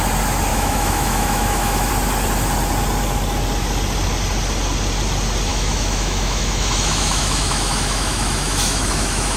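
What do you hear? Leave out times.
Parked semi trucks' diesel engines idling: a steady low rumble with no breaks.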